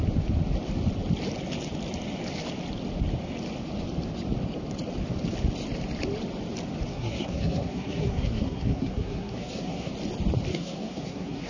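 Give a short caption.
Wind buffeting the microphone in gusts over a steady low rush of water, with a few faint clicks.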